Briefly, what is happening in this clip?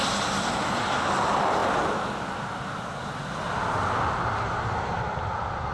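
Jet airliner engine noise.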